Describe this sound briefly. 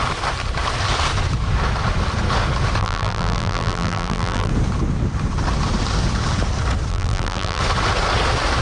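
Wind buffeting the microphone of a camera carried by a downhill skier, a heavy low rumble, with the hiss of skis sliding and scraping over packed snow that rises and falls through the turns.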